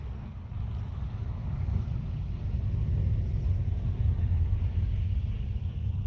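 Steady low rumble of wind buffeting the microphone, with a diesel-hauled passenger train approaching in the distance.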